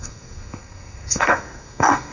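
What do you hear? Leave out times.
A handful of small sharp clicks and scrapes: a phone camera lens being snapped onto and taken off the adhesive metal ring around an iPod Touch's camera.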